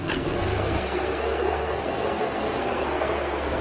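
Steady outdoor background noise with a low, even hum that grows stronger about a second in, and one light knock near the start.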